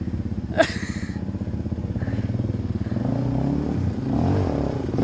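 Off-road vehicle engine running close by, with one sharp knock about a second in. From about halfway through, the engine note rises and falls as it revs.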